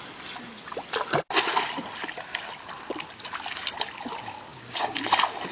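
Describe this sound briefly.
Water splashing and sloshing as a wicker basket is dipped and swished through a shallow stream, in several bursts that break off abruptly.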